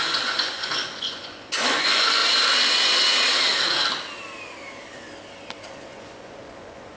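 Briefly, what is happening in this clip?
Bar blender crushing ice with cucumber, ginger, gin and sugar into a frozen cocktail.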